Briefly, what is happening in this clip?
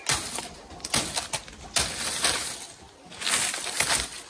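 Machete chopping through a soft, fibrous banana trunk: a series of about nine sharp chops at irregular intervals.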